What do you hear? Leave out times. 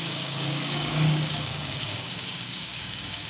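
Steady sizzle of green chillies and gram flour frying in ghee in a pan.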